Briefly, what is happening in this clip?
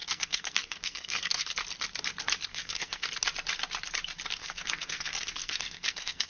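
Two thin plastic water bottles squeezed and handled close to a microphone: a faint, continuous run of small crinkles and taps from the plastic.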